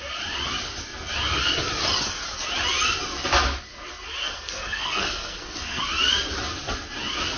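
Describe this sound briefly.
Kyosho Mini-Z radio-controlled car running laps.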